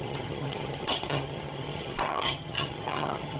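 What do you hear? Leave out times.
Spoon knocking against a stainless steel soup pot as seasoning is tapped into it: two sharp knocks.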